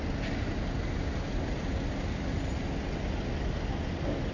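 Steady city street traffic noise: a continuous low rumble from cars idling and crawling along the kerb.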